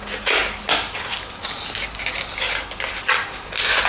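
Small cardboard box and paper wrapping handled by hand: a few sharp clicks and taps, the loudest about half a second in, with light paper rustling near the end.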